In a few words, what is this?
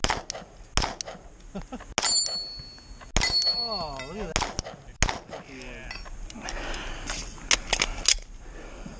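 pistol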